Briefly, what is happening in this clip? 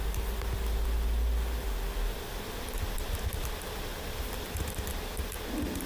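Scattered, irregular typing on a computer keyboard over a low steady hum.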